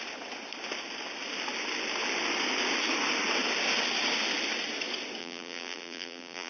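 A car passing on a snow-covered road, its tyre noise in the snow and slush swelling to a peak about three seconds in and then fading away.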